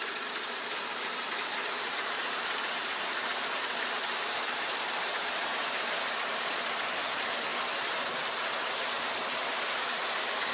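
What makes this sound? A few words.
engine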